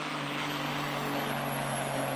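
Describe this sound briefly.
Diesel semi-truck engines running hard under full load while pulling a weighted sled.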